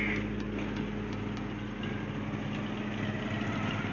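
Steady mechanical hum like a small engine running, with a constant low drone; a short higher chirp about a quarter second in.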